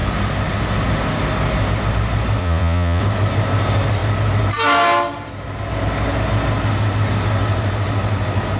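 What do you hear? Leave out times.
General Motors GT22CW diesel-electric locomotive running as it approaches and passes close by with a container train. Its deep engine rumble grows steadily louder.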